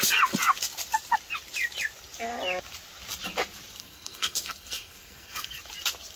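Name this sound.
chicken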